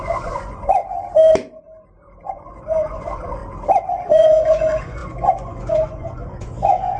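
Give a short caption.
Cuckoo clock calling the hour.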